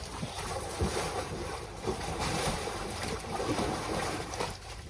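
Wind buffeting the microphone over wet mud squelching and sloshing as elephants wallow and roll in a mud pool, with one louder knock about half a second in.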